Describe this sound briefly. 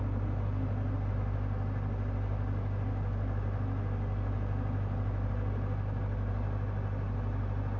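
Steady, loud low rumble with a hiss above it: the outdoor storm sound picked up by a phone filming a waterspout over open water.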